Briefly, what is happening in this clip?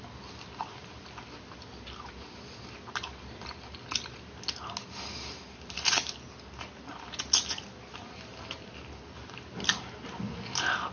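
Close-up eating sounds: chewing and slurping spaghetti, with many short, wet mouth clicks scattered throughout.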